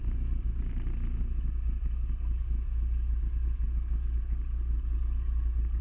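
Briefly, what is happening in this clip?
A RIB's outboard motor running at low speed with a steady low rumble.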